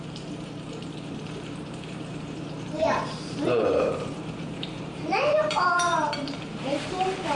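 Beaten eggs sizzling as they fry in a preheated pan on a gas stove, a steady hiss that runs under short bursts of talk in the second half.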